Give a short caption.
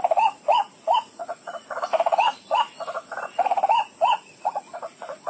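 White-breasted waterhen (ruak-ruak) calling.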